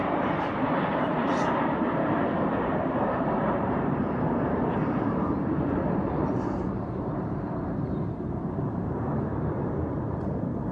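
Jet engine noise from a formation of military jets flying past, a steady rushing sound that slowly fades as they move away.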